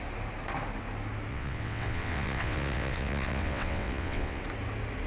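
Small metal parts of a Bosch diesel injection pump clicking against each other and the tools as it is taken apart: about eight short, light clicks at uneven intervals over a steady low hum.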